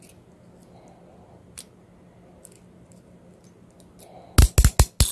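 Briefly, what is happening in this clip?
Steel Hiatt-Peerless handcuffs being handled: small metal clicks and rustling.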